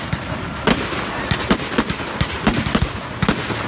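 Fireworks display: aerial shells bursting overhead in an irregular string of sharp bangs, about two a second, over a steady background hiss.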